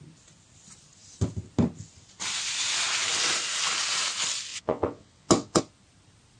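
Plastic skincare tubes set down on a wooden desk with two knocks, then a steady rustle of clear plastic wrapping handled for about two seconds, then several sharp clicks as a fingernail taps the plastic lid of a cream jar.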